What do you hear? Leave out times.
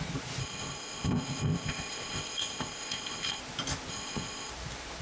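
Metal pipe wrench working a threaded cap off a steel gas pipe: scattered metallic clicks and clinks.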